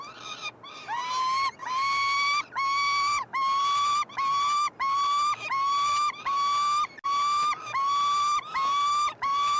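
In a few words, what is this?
peregrine falcon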